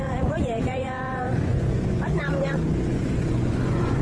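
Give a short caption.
Steady, loud traffic noise with vehicle engines running throughout.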